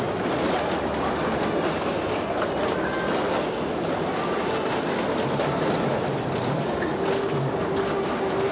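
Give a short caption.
Two small cars driving round the vertical wooden wall of a well of death: a loud, continuous rumble of their engines and of tyres rolling over the wooden planks.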